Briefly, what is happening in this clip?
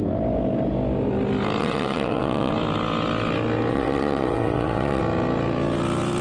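Honda CBR650R's inline-four engine pulling away from a standstill and accelerating hard through the gears.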